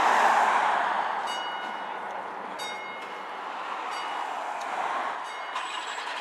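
Fire truck's diesel engine running in the station bay, with a loud rush of air in the first second and several short bursts of high beeping tones.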